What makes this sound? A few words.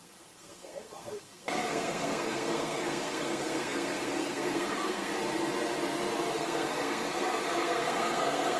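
steam locomotive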